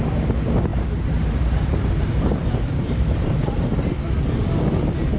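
Wind rushing over the microphone of a moving classic car, over a steady low rumble of its engine and tyres on the road.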